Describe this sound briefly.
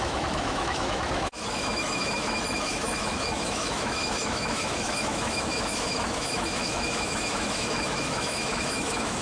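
Belt-driven threshing machine running, powered by a vintage John Deere tractor through a long flat belt: a steady mechanical clatter and rumble with a high, steady whine.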